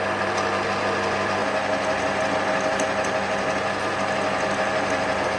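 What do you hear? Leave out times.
Metal lathe running and cutting a 19 mm steel bar.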